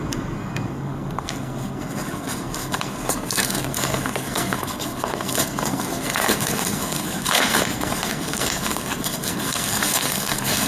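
Yellow padded mailer and plastic bubble wrap crinkling and tearing as hands open the package. A run of sharp crackles starts about two and a half seconds in and is loudest about two-thirds of the way through.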